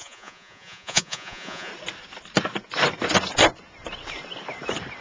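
Clicks and knocks of a car door being unlatched and pushed open as someone climbs out. The sharpest knock comes a little past halfway, followed by softer rustling.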